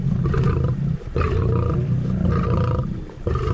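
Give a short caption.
Lions feeding on a zebra carcass, growling in a continuous low rumble.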